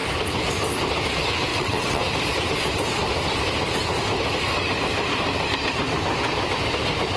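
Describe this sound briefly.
Train of high-capacity parcel vans passing at speed, its wheels clattering over the rail joints with a steady loud rumble.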